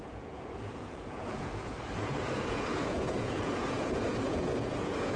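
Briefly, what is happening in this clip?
A JR E231-series Chūō–Sōbu Line local train running past on curving track.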